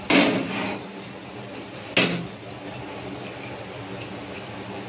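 Two sharp metallic clanks with a short ring, about two seconds apart, as an iron tawa (flat griddle) is set down on a gas stove burner.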